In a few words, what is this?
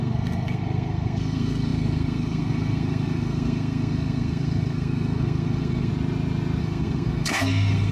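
air cannon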